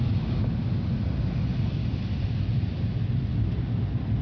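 Automatic tunnel car wash heard from inside the car's cabin: a steady low rumble with water spraying onto the car.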